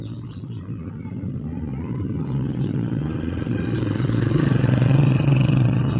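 A motor vehicle's engine passing, its low hum building steadily to its loudest about four and a half to five and a half seconds in and then beginning to fade.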